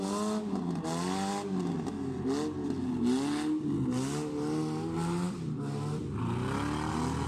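Engines of battered demolition-race cars revving up and down as they drive on a dirt track, more than one engine heard at once. Repeated short bursts of rushing noise come through over the engines.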